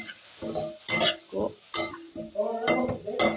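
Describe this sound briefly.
Metal spatula stirring and scraping a frying masala of onions, tomatoes, spices and freshly added yogurt in a metal pan on a gas flame.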